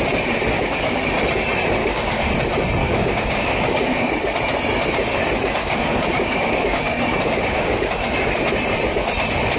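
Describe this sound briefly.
Konark Express passenger train running steadily, its wheels clattering over rail joints in a continuous clickety-clack.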